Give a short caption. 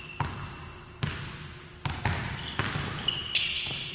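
Basketball dribbled on a hardwood gym floor.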